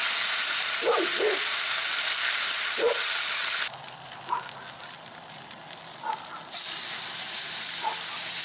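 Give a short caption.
Raw chicken breast sizzling loudly as it fries in a hot cast-iron skillet over a wood campfire.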